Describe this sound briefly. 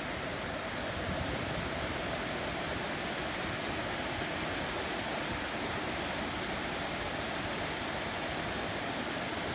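Heavy rain falling steadily, a dense even hiss with no let-up.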